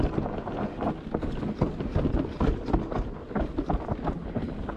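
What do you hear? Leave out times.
Mountain bike riding down a rough trail of rocks and roots.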